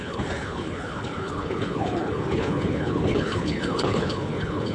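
Indian Railways passenger coaches rolling slowly past. The wheels knock over rail joints, the knocks coming in quick pairs about three and four seconds in, and there are many short metallic squeals falling in pitch, one after another.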